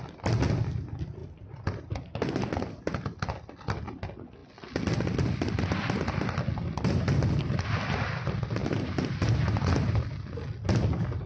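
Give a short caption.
Aerial fireworks shells bursting in a dense volley of many overlapping bangs.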